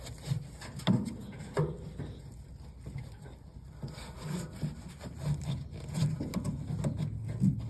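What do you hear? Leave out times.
A rubber drive belt is worked by hand onto the motor pulley of a Speed Queen washer, with close rubbing and scraping and scattered knocks.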